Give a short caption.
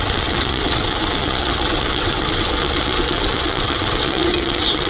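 Diesel engine of an old concrete mixer truck running steadily at idle with a rough, knocking note, slowly getting a little louder.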